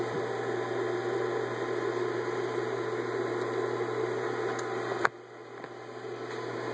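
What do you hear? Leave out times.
Singer 281-1 industrial sewing machine running and stitching through six layers of denim, a steady whirring hum. A few sharp clicks come through it.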